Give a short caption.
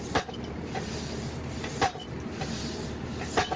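Tractor-mounted Protech post driver dropping its 300-plus-kilo weight onto the top of a chestnut fence post, driving it into the ground.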